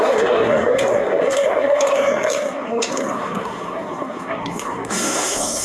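Cooked shrimp being peeled by hand: scattered wet clicks and crackles of shell coming away, with a longer rustling crackle near the end.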